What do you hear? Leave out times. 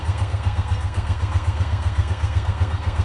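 Honda CGL 125's air-cooled single-cylinder four-stroke engine idling steadily, with an even, low exhaust beat.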